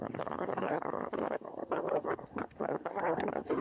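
Gusty wind buffeting the microphone, a loud, uneven rushing that surges and drops irregularly.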